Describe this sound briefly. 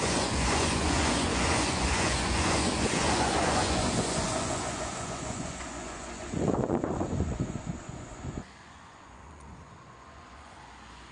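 TGV Duplex high-speed trainset passing at speed, with wheels clicking in a rhythm over the rails and rushing air.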